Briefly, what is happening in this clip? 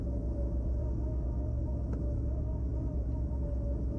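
Fishing boat's engine and deck machinery running steadily, a loud even drone.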